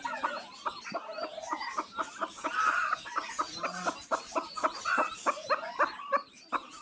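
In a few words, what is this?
chickens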